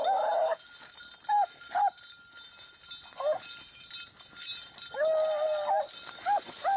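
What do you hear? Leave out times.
Beagles baying on a rabbit's trail: a run of short, choppy yelping barks.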